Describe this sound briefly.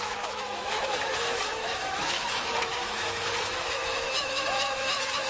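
Several electric RC racing boats running at speed together: a tangle of high motor whines that rise and fall in pitch as the boats pass and turn, over a steady hiss.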